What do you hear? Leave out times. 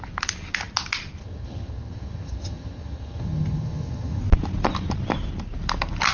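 Candy wrappers crinkling and tearing as they are opened.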